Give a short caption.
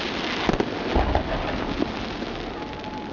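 Fireworks display: many shell bursts and rising comets going off in quick succession, with a continuous crackling hiss between the bangs.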